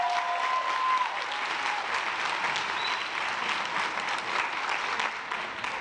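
Audience applauding steadily, the clapping dying down near the end.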